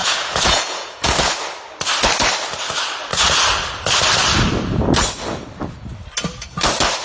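Glock 17 Gen 4 9mm pistol fired rapidly, about nine shots in quick pairs and singles. A stretch of noise with no shots fills a gap of about two seconds in the middle.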